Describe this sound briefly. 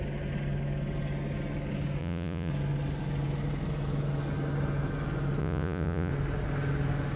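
Police helicopter circling overhead.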